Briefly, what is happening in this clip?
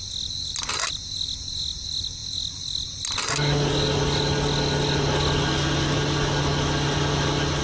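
Crickets chirring steadily throughout, with a handful of sharp clicks.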